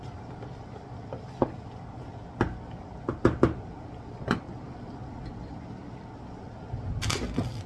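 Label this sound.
cooking pan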